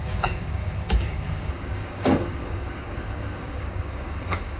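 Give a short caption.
Kitchen knife chopping boiled egg whites on a wooden cutting board.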